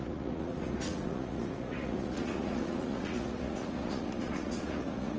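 Clothes dryer running: a steady low hum with scattered irregular clicks and knocks, the strange noises the dryer is making.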